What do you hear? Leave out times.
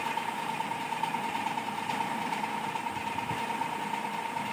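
A steady motor-like hum with a constant high whine, unchanging throughout.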